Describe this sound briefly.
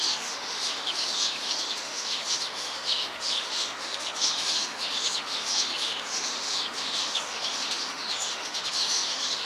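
Many small birds chirping busily and continuously, their short calls overlapping, over a faint steady background noise.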